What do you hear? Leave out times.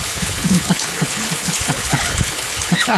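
Heavy rain pouring down.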